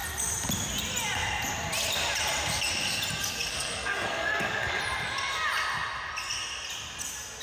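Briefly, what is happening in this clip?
Live basketball game sounds in a gym: a basketball bouncing on the hardwood floor in repeated short knocks, with players' voices calling out on the court.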